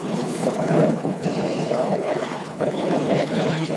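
Wind buffeting an action camera's microphone, an uneven rushing noise that swells and fades.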